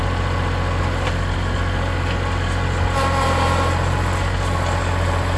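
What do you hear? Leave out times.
Kubota L3901 tractor's three-cylinder diesel engine running steadily at an even speed.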